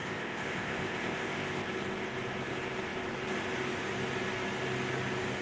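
Steady hiss and electrical hum with a few constant faint tones and no distinct events.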